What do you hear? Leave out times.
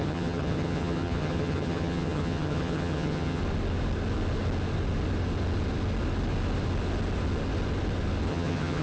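In-cabin sound of the Brabus Rocket 900's twin-turbo V12 at full throttle near top speed, with heavy wind and road noise.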